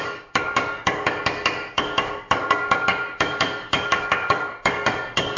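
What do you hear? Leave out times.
Ball peen hammer tapping rapidly and evenly around the edge of a greased roller bearing, driving it into a steel trailing arm's bearing bore.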